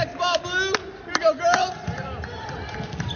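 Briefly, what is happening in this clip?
Volleyball hits and bounces on a hardwood gym floor amid the voices of players and spectators, echoing in a large gym.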